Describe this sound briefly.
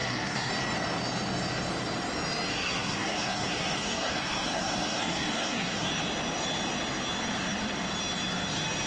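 Boeing 737-800 jetliner landing, its CFM56 turbofan engines giving a steady loud rush with high whining tones.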